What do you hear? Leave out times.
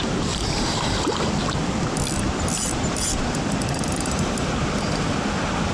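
Steady wind noise rushing on the microphone, with scattered clicks and handling noises from the rod and spinning reel.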